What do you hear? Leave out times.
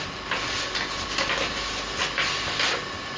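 Irregular rustles, scrapes and light clicks of someone handling a sheet of paper and other small objects.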